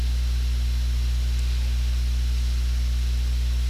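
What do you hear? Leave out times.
Steady low electrical hum, like mains hum picked up by the recording chain, with a faint hiss and nothing else.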